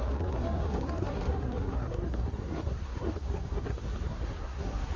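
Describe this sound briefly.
Steady rush of wind and low road rumble of a car driving, heard from inside the car, with wind buffeting the microphone.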